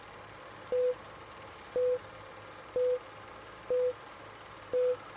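Film-leader countdown beeps: a short, mid-pitched beep once a second, each starting with a click, six in all, over a steady hiss and low hum.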